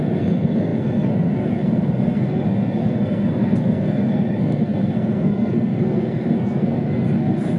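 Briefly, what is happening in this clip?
Running noise of an E2 series Tohoku Shinkansen car at speed, heard inside the cabin: a steady, loud low rumble of wheels and rushing air, with a faint thin high whine above it.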